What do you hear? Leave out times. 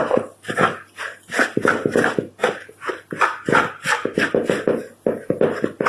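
Silicone-coated whisk stirring a dry mix of almond and coconut flour in a plastic bowl.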